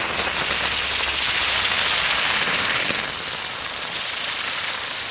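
Lotus-flower ground spinner firework spinning on asphalt, giving a loud, steady hiss with a fast flutter as it throws sparks. It burns out abruptly near the end.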